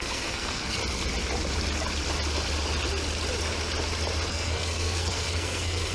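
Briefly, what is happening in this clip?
Steady rush of a small waterfall and shallow creek running over rocks.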